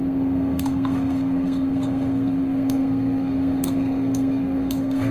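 Steady low hum with a few faint clicks scattered through it.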